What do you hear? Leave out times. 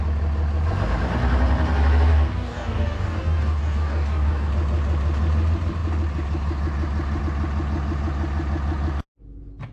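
Dodge Ram 3500 dually's Cummins diesel engine running steadily.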